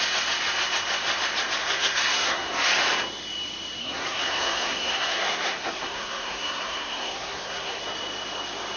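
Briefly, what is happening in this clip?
A high-velocity pet force dryer blasting air through a dog's coat: a steady rush of air with a thin high motor whine.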